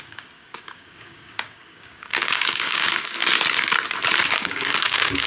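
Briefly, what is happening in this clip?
Plastic snack packaging crinkling as it is handled. The crinkling comes in bursts.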